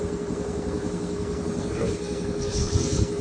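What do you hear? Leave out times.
An engine idling steadily at an even pitch.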